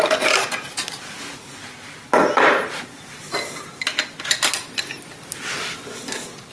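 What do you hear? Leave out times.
Clatter and knocks of the outer cases being lifted off and set down on two Victor adding-listing machines, with metal parts of the bare mechanisms and crank rattling.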